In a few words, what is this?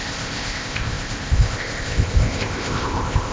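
rain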